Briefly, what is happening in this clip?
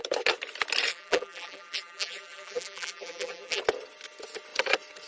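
Cardboard packaging being torn open and handled: continuous crackling and rustling of cardboard, with frequent sharp clicks and knocks as the steel parts inside are shifted.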